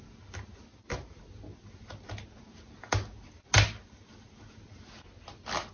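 Seam ripper cutting stitches out of a sundress seam: a few small, sharp clicks and snips spaced out over quiet, the loudest about three and a half seconds in. Near the end, denser rustling and scratching of fabric being handled.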